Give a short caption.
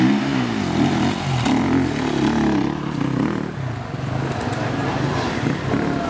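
Enduro dirt-bike engines revving up and easing off again and again as the throttle is worked in short bursts, with more than one bike heard at once.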